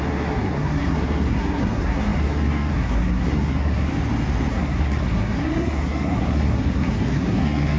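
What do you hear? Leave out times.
Steady city traffic noise at a tram stop with a low hum.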